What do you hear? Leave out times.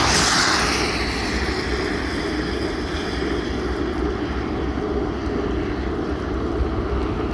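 KU 800/12 bucket-wheel excavator running: a steady low mechanical drone.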